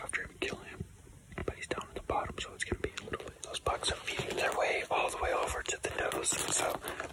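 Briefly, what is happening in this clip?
A man whispering close to the microphone, with small clicks between the words.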